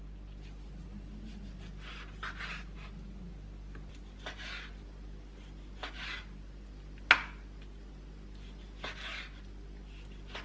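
Kitchen knife cutting raw chicken on a wooden cutting board: about six separate cuts, each a short knock of the blade on the board with a brief slicing rasp, the sharpest knock about seven seconds in. A low steady hum runs underneath.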